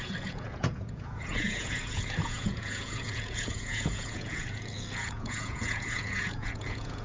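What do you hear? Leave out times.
Penn spinning reel being cranked to reel in a hooked fish, its gears whirring steadily.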